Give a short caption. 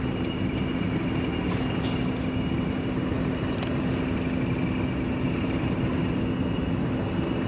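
Diesel-hauled train running on the line, wheels clattering over the rails.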